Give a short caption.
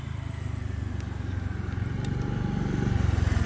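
A motorcycle engine running.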